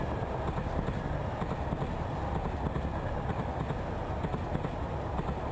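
Anpanman-painted JR Shikoku train passing close by: a steady rumble of wheels on rail with many quick clicks over the rail joints.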